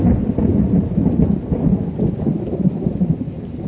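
Thunder rumbling: a long, low rolling rumble, loudest at first and easing off toward the end.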